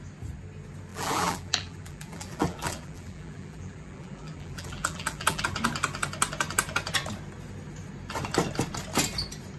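Metal parts of a partly stripped air-cooled VW engine's cylinder being worked by hand: scattered knocks and clinks, with a quick run of light metallic clicking, about ten a second, for a couple of seconds about halfway through.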